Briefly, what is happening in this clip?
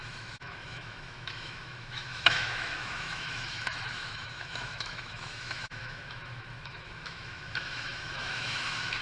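Pickup ice hockey on an indoor rink: skate blades scraping and carving the ice.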